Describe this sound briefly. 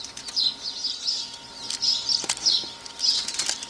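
A knife carving crisp-skinned smoked spatchcock chicken on aluminium foil: scattered sharp clicks and crackles of skin and foil rustling, with birds chirping throughout.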